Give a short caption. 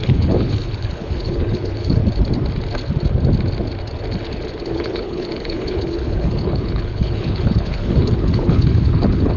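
Bicycle rolling along a paved road, with wind buffeting the microphone and a low, uneven road rumble.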